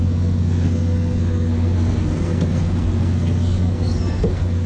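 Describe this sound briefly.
Fishing boat's onboard engine running with a steady low drone, with a few faint clicks and knocks on deck.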